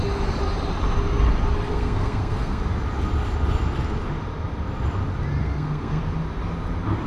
Gr. Steinstr / Gr. Ulrichstr., Halle (Saale), Deutschland - tram traffic triangle
Sunday evening, a traffic triangle, almost no cars, but many trams passing-by, pedestrians in between.
(Sony PCM D50, Primo EM172)
23 October 2016, 18:25